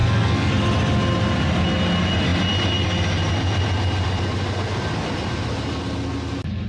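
Steady low rumble of a train engine, slowly fading. Its higher hiss drops out suddenly near the end.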